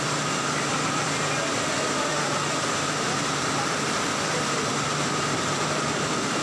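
Banana washing and conveyor line running: a steady machine noise with a constant low hum and a thin steady whine above it.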